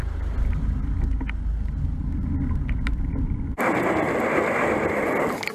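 Wind buffeting and road rumble on a moving bicycle's handlebar camera microphone, with a few faint ticks. About four seconds in it switches abruptly to an even hiss without the low rumble.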